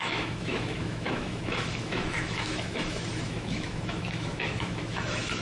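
Close-miked eating sounds: irregular soft clicks and smacks of chewing, a few a second.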